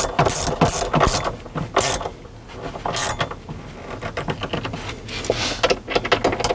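Ratchet wrench clicking in quick strokes, about three a second, as bolts are run onto a Jeep JK dead pedal's mounting posts; the clicking thins out midway and picks up again near the end.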